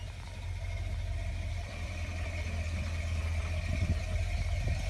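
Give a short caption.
Custom 1979 Chevrolet C10's 350 small-block V8, breathing through headers and Flowmaster Street mufflers, running as the truck pulls away.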